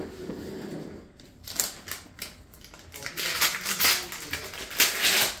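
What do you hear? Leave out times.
Muffled rubbing of the recording phone against clothing.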